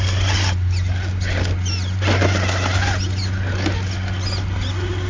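Traxxas TRX-4 K10 scale RC crawler working slowly over concrete rubble: a steady low drivetrain hum, with a few short high squeaks about one and a half seconds in.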